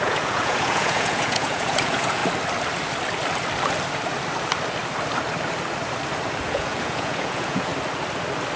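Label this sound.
river water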